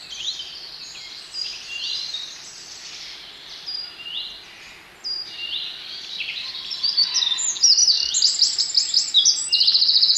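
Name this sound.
songbird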